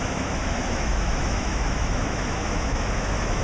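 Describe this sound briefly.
Ocean surf washing over the rocks below a sea cliff, heard as a steady rush, with wind buffeting the microphone in uneven low rumbles.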